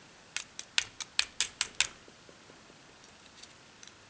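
Small metal clicks of tweezers working against the lock body while a spring and pin are picked out of a pin chamber: a quick run of about eight sharp clicks, then a few faint ones near the end.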